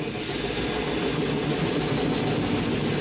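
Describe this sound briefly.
Cordless drill driving a 6-inch carbide grit hole saw through a drywall ceiling: a steady motor whine over the grinding of the grit cutting the drywall.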